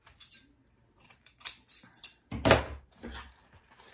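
Metallic wired ribbon being handled and pulled, rustling and crinkling, with scattered light clicks. One louder sharp knock comes about two and a half seconds in, as scissors are put down on the cutting mat.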